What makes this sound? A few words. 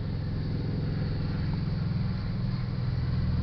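engine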